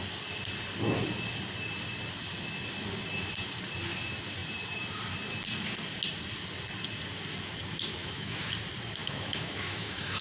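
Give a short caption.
Mustard and cumin seeds in hot oil in a small pan, tempering for a tadka.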